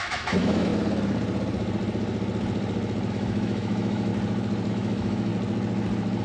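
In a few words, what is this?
UTV engine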